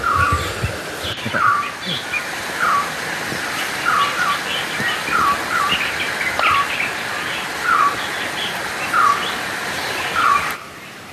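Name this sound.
bird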